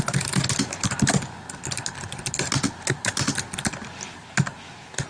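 Keys on a computer keyboard being typed in quick bursts of clicks as a short sentence is entered, thinning to a couple of single keystrokes near the end.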